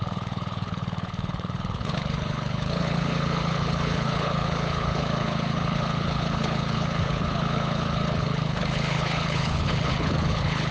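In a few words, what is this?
rotary tiller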